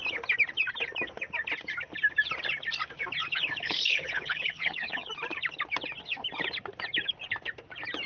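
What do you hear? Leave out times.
A flock of chickens feeding at a trough, clucking continuously in a dense, overlapping chatter.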